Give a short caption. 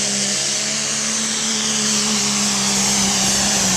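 Truck-pull pickup engines running at high, steady revs under full load while dragging a weight-transfer sled.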